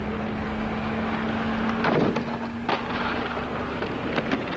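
Skateboard wheels rolling on asphalt, a steady noisy rolling sound with a low hum under it. A louder burst comes a little after two seconds, and sharp knocks come near three and four and a half seconds.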